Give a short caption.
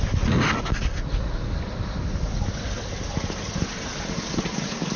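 Wind buffeting the microphone of a handheld camera as it is carried and panned.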